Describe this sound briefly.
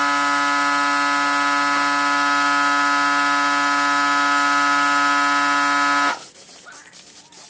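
Compressed-air spray-finishing rig running with a steady buzzing hum and hiss.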